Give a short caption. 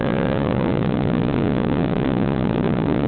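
Steady, loud rushing drone of an electric RC plane's motor, propeller and airflow, picked up by the onboard FPV camera's microphone in flight.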